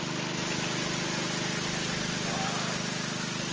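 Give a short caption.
Swimming-pool pump running, drawing water through an algae-choked skimmer: a steady low hum under an even rushing hiss.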